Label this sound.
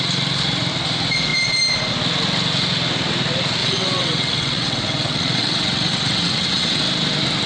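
motorcycle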